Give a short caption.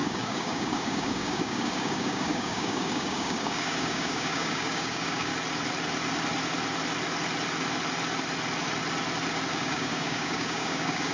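Diesel engine of a Godwin Dri-Prime D150M dewatering pump running steadily at a constant speed while it pumps flood water.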